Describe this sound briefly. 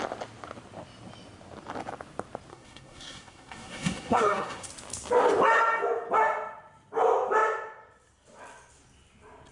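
Young puppy barking.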